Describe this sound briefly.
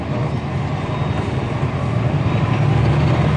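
Cummins ISL9 diesel of a NABI 40-SFW transit bus running steadily, heard from inside the cabin.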